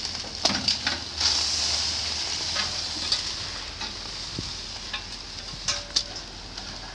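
Thick plastic sheeting rustling and crinkling as it is pulled and handled against a truck's cargo bed, with scattered sharp crackles.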